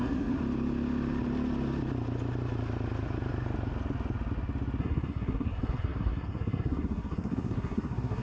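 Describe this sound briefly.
2008 Yamaha Raptor 700 quad's single-cylinder four-stroke engine running under way on a test ride after fitting a 36-tooth rear sprocket. It revs up and drops back again and again as it accelerates through the gears.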